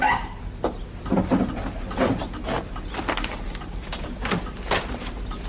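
Sheets of paper being handled: a string of soft, irregular rustles and light taps, busiest near the start.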